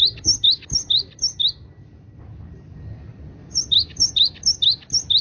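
Cinereous tit (gelatik batu) singing: a rapid run of repeated high-low two-note phrases, about two phrases a second, in two bursts of roughly two seconds each.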